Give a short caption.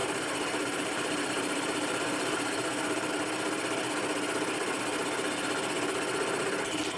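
A few light metal clicks and taps.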